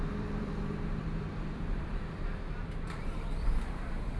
Taichung Bus Stop, Taichung - Bus stop
Public broadcasting station, Traffic Noise, Zoom H4n+ Soundman OKM II